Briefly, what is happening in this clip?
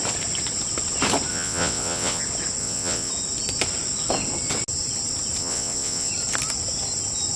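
Insects drone steadily at a high pitch throughout.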